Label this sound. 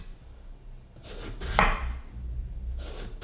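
knife chopping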